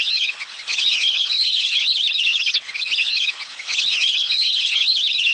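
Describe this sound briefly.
A flock of lesser whistling ducks (le le nâu) calling, a dense, high-pitched whistled chatter that runs almost without pause.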